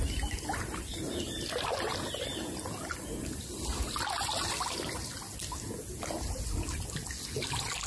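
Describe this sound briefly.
Floodwater trickling and sloshing softly as people wade through it waist-deep, with a few faint swells of splashing.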